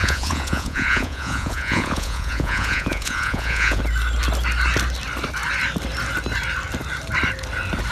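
Staffordshire bull terriers panting hard as they pull on their leads, a quick rhythm of about two breaths a second, with low wind rumble on the microphone.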